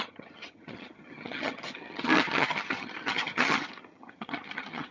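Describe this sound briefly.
Clear plastic wrapping on a vacuum-packed memory foam mattress crinkling and rustling in irregular bursts as it is handled and pulled open.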